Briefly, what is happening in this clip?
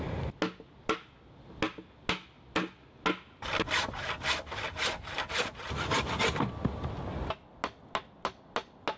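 Hand tools working green oak.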